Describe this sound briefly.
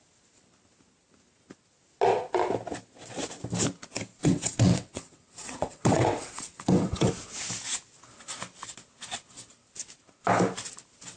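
Cardboard packaging handled on a tabletop.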